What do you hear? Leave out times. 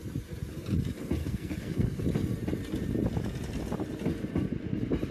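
Hankyu 6300 series electric train pulling out and running past at low speed, with a steady low hum and a run of wheel knocks over the rail joints.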